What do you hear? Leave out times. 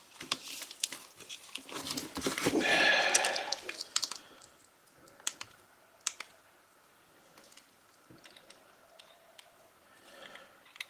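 Frozen perch and ide being handled and shifted in a pile by hand.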